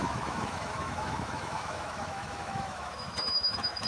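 Motorcycle running while being ridden along a road, a steady rough rumble with wind noise on the microphone. About three seconds in, a thin high steady tone joins it.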